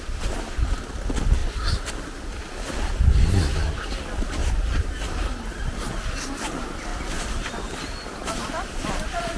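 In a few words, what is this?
outdoor ambience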